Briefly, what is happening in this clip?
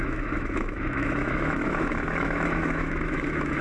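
Dirt bike engine running on a rough dirt trail, its revs rising and falling again and again with the throttle.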